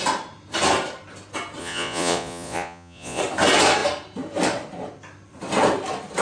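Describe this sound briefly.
Kitchen clatter: a run of irregular knocks and rattles, as of dishes and utensils being handled.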